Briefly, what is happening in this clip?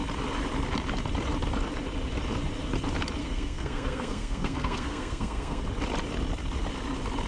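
2020 Trek Remedy 9.8 mountain bike descending desert singletrack at speed: tyres running over loose dirt and rock, with scattered knocks and rattles from the bike over bumps, and wind buffeting the handlebar-mounted camera.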